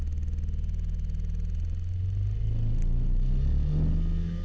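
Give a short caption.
Small tiller outboard motor on an aluminum fishing boat running at low speed.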